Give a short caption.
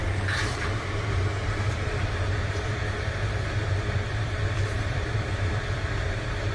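Steady low rumble of a gas stove burner under a simmering pan of rice porridge.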